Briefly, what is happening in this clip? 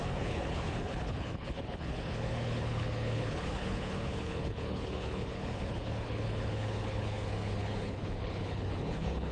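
Ducati ST 1000's L-twin engine running as the motorcycle is ridden, under a steady rush of wind noise. The engine note shifts with the throttle.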